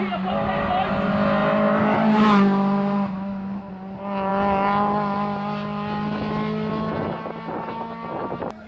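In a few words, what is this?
car engine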